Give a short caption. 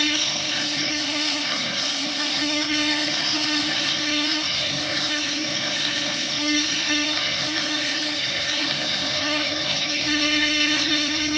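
Air-cooled spindle of a CNC router running at speed, its bit cutting into MDF: a steady whine over the hiss of the cut.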